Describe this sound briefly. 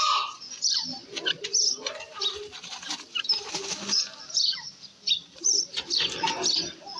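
Grey francolins giving short, irregular chirps and calls, with bursts of feather flutter as a bird shakes itself in the dirt.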